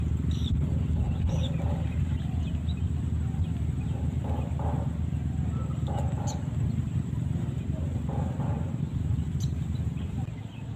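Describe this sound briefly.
Wind buffeting the microphone as a low, uneven rumble, with scattered short bird chirps over it.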